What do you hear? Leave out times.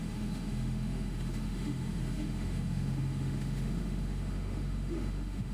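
Steady cabin hum inside a Boeing 787-8 during pushback: an even low drone with a few constant whining tones from the aircraft's ventilation and systems.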